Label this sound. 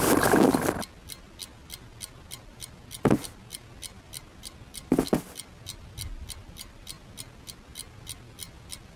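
clock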